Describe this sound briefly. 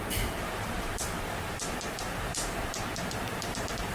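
Hard-candy lollipops handled and tapped together: a few soft taps.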